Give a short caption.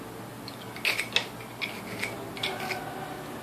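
Small flat hand file rasping across the edge of a small brass part, in short, irregular strokes that come singly or in quick pairs.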